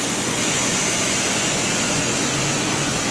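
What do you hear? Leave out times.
Steady hiss and low hum of industrial fans and blowers in a bottling hall, with a few faint clicks.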